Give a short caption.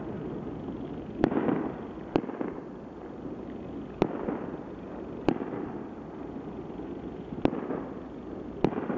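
Starmine firework barrage.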